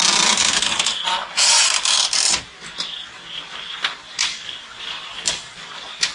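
Two bursts of rustling, scraping noise, then sharp clicks about once a second over a faint, steady high tone.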